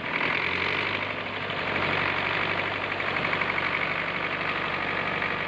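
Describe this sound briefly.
Old Belarus tractor's diesel engine running at idle, its inline injection pump freshly repaired.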